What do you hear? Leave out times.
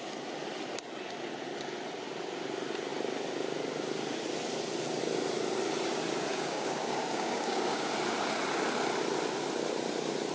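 Motor vehicle traffic going by.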